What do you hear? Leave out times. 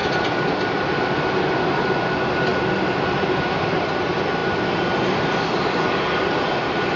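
Airbus A380's four turbofan engines running at low taxi power: a steady jet noise with a high, even whine and no spool-up.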